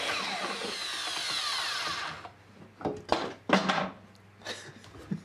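Miter saw motor running, then spinning down with a falling whine that stops about two and a half seconds in. A few sharp knocks follow as the board and saw are handled.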